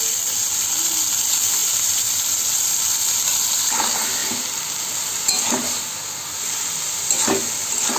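Hot oil sizzling in a kadai of frying potatoes as steamed, shredded banana flower is tipped in. From about halfway, a metal spatula stirs through it, with a few short scrapes and knocks against the pan.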